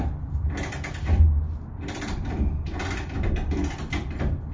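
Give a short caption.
Hand ratchet clicking rapidly and steadily as bolts are tightened on a metal string-trimmer rack, with a few louder knocks of metal against the rack.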